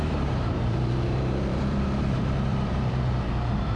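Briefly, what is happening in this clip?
A BMW motorcycle engine running while riding in city traffic, its note mostly steady.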